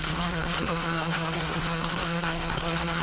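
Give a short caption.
Multirotor drone's motors and propellers humming loudly and steadily.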